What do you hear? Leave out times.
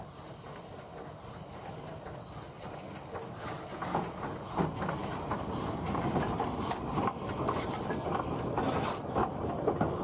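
A train approaching and growing steadily louder.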